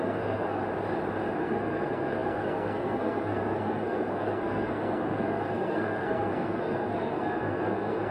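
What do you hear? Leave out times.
Tugboat's diesel engines running steadily: an unbroken drone with a constant low hum.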